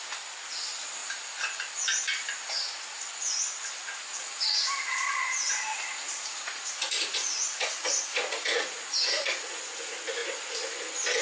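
Light clicks and knocks from a metal spit and a bamboo tube being handled and set onto a metal grill stand, most of them in the second half. Birds chirp in the background.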